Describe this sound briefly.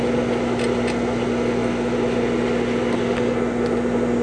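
Sewing machine running: its motor hums steadily, and several short bursts of rattling stitching come through it as the backpack's zipper is sewn.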